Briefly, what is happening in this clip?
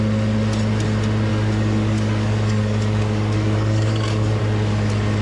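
Exmark Lazer Z zero-turn mower running steadily while mowing grass, a constant engine drone heard up close from on the machine.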